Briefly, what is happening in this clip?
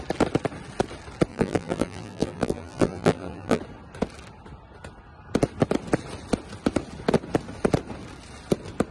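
Fireworks display: a dense, continuous barrage of bangs and crackles, thinning briefly a couple of times.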